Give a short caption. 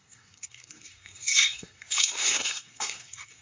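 Dry straw mulch and cucumber leaves rustling and crunching in scattered bursts as someone moves through the vines.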